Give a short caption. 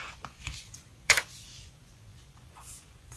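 Paper handling close up.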